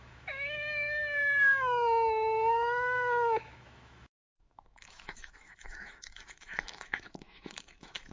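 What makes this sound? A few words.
cat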